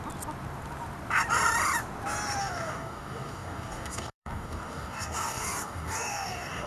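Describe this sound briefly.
Bantam rooster crowing several times while wearing a no-crow collar, a velcro strap around the neck meant to keep the crow quiet.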